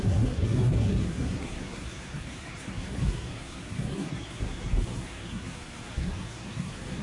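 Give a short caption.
Thunderstorm: steady rain falling, with two rolls of thunder.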